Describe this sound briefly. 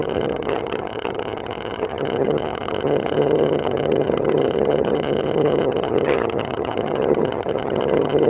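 Steady noise of a bicycle ride on city pavement picked up by a bike-mounted camera: wind and tyre noise that swells and eases, with a couple of faint clicks.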